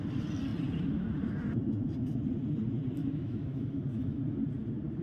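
Steady low rumble.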